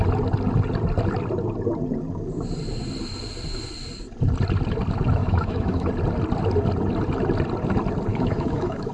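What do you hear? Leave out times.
Scuba diver breathing through a regulator, heard underwater.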